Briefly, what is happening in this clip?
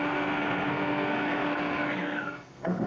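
Mafell Z5EC portable bandsaw's 2250 W motor running steadily with a whine.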